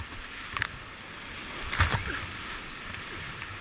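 Whitewater rapid at high flow rushing around a kayak, with splashes as big waves break over the boat and spray hits the helmet camera. The loudest splash comes about two seconds in.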